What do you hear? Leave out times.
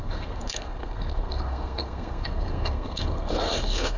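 Close-miked eating.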